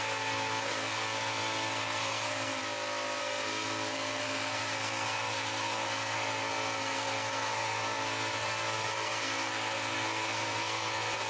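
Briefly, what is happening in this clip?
A John Deere lawn tractor's engine running at a steady high speed.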